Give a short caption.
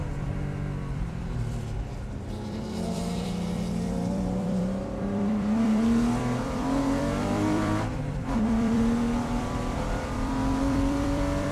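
Porsche race car engine heard from inside the cabin, revving up and down through the gears with the pitch rising between shifts and breaking sharply at each shift.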